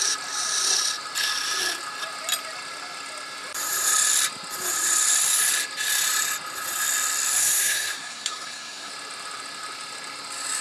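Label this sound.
wood lathe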